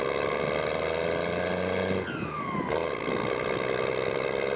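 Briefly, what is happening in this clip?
Straight-piped, side-exit, fuel-tuned 12-valve Cummins 5.9 L inline-six diesel in a 1991 Dodge Ram, accelerating hard.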